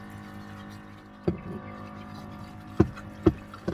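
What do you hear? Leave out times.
Water being poured or running.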